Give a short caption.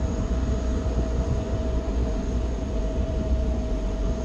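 Jet aircraft engines running steadily: a constant whine over a low rumble, holding the same pitch throughout.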